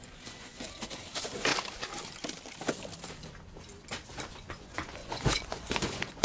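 Hurried footsteps crunching in packed snow, with two heavy thuds near the end as people jump down from a ledge and land in the snow.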